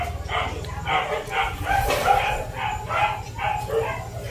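A dog barking repeatedly in quick, short barks, about two to three a second, over a steady low hum.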